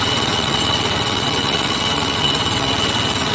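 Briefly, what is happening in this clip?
An engine running steadily at constant speed, with a steady high whine over it.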